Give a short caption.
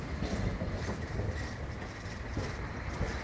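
Kagoshima City Tram low-floor streetcar running on street track, its wheels clicking over the rails.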